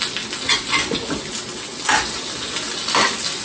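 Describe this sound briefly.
Ham and potato cakes frying in oil in a pan, with a steady sizzle. A fork and a slotted spatula clink and scrape against the pan at irregular moments as the cakes are checked and turned.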